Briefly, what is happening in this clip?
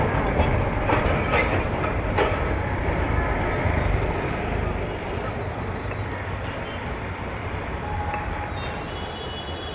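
An electric street tram running and rattling over its rails as it passes.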